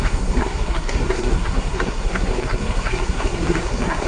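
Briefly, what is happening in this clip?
Mercedes-Benz Actros 1840 straight-six diesel engine idling steadily, heard from inside the cab, with a regular light ticking.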